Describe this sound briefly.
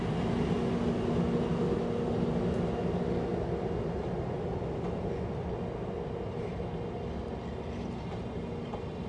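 JR East EF64 1001 DC electric locomotive hauling old-style brown passenger coaches past at low speed.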